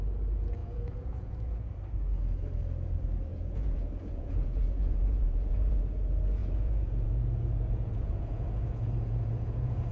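Diesel bus engine and road rumble heard inside the passenger cabin as the bus pulls away and gathers speed, with a faint whine slowly rising in pitch.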